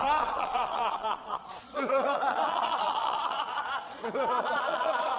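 Laughter from several people at once, many voices overlapping, dipping briefly about one and a half seconds in before picking up again.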